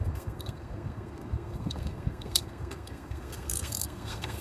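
Engine oil draining in a thin stream from the oil pan's drain hole into a drain pan, with scattered small clicks and a brief rustle near the end.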